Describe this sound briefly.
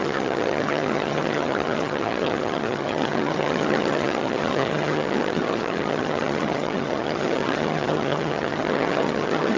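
Shallow river riffle, a steady rush of fast water heard close up.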